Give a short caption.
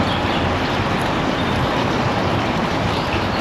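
Steady outdoor background hiss with a few faint high chirps and a couple of soft clicks.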